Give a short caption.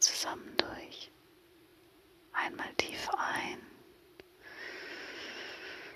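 A woman whispering softly, close to the microphone.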